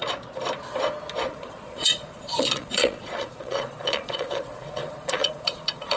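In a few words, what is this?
mower blade bolt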